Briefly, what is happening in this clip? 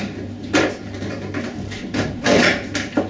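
Scattered sharp clicks and knocks of hard plastic as glazing packers are worked loose from a uPVC door frame with a scraper and set down.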